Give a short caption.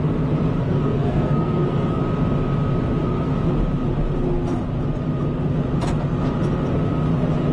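Kubota M5-091 tractor's four-cylinder diesel engine running steadily under load while pushing and lifting snow with the front loader, with a steady high whine over the engine note and a few light clicks.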